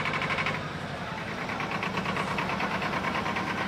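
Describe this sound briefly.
Multicar M25 utility vehicle's diesel engine running slowly as it pulls a float trailer past, a steady, rapid clattering pulse.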